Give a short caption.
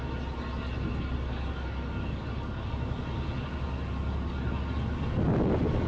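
Ferry engine droning steadily underway, a low hum with an even pitch.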